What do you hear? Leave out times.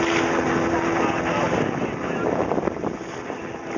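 Motorboat engine droning steadily, with a continuous wash of wind and water noise on the microphone.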